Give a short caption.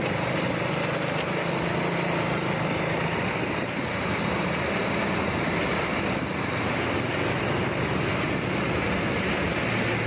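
Motorcycle engine running steadily while riding.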